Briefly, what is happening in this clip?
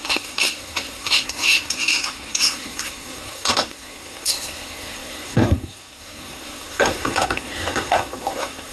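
Slotted spoon stirring and scraping in a non-stick pot of frying prawns and drumsticks, as crushed garlic and ginger go in.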